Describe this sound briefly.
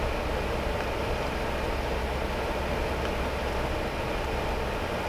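Hummer H3 driving steadily at road speed: a constant low rumble of engine and tyres with wind noise, with no change in speed.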